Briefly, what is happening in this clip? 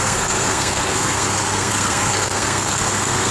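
Salmon fillets sizzling as they pan-fry in butter and oil in a nonstick wok.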